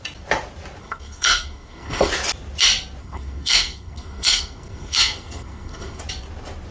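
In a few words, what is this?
impact wrench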